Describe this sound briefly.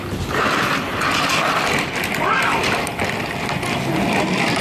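Small toy train motor and gears whirring steadily as a toy engine runs along plastic track, with a few sharp clicks.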